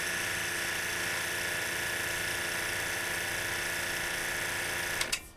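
A 1,500 PSI misting pump, an electric motor driving a brass-headed plunger pump, running steadily at full pressure while a misting nozzle sprays a fine mist with a hiss. It cuts off suddenly about five seconds in.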